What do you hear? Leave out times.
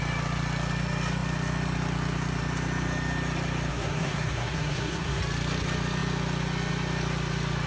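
Small gasoline engine of a walk-behind powered tiller running steadily under load as its tines work the soil.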